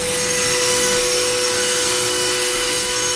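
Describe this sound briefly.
CNC milling machine running: a steady high whine over constant hiss.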